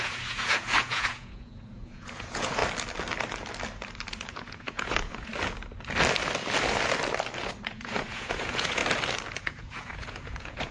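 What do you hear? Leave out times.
White knit work gloves rubbing and rustling as they are pulled onto the hands, with runs of quick repeated rubbing strokes.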